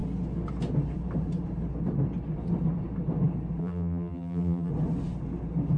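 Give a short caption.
Interior of a Nuriro passenger train running at speed: a steady low rumble of wheels on the track with a droning hum, and scattered clicks and knocks from the rails.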